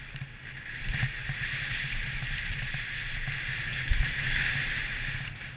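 Mountain bike descending a dirt trail, recorded from a helmet camera: wind rumble on the microphone and tyres rolling over dirt, with a steady high hiss. Louder thumps from the trail's bumps come about a second in and again about four seconds in.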